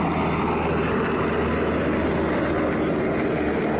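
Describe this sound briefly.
Sikorsky S-70C helicopter in flight: steady rotor and turbine noise, with the pitch of its whine sliding as it flies past.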